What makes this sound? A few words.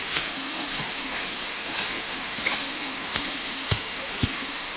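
digging tool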